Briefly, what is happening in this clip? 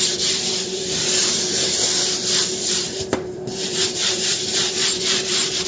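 A hand scrubbing a smooth glass-ceramic electric cooktop with cream cleaner, in quick, repeated back-and-forth rubbing strokes over a steady faint hum.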